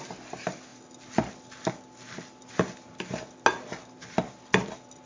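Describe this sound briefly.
A black utensil knocking and scraping against a yellow mixing bowl while stirring and mashing a thick mixture of bananas and oats.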